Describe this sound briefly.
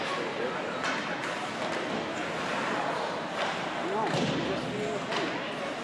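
Ice hockey play in an indoor rink: repeated knocks and thuds of puck, sticks and players against the boards, over a continuous wash of skates and crowd noise.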